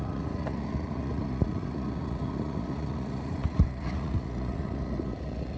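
A small engine running steadily, with two dull knocks a little past the middle.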